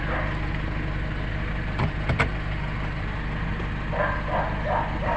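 Low steady rumble of the Nissan Terra idling, heard inside the cabin, with two short clicks a little after two seconds in.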